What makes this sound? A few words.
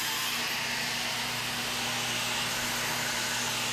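angle grinder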